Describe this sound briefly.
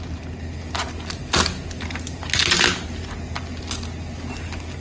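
Scattered crunches and crackles of tortilla chips inside a dosa as it is folded over and pressed flat on a griddle. The crackles come as a dozen or so short snaps with a couple of longer rustles, over a low steady hum.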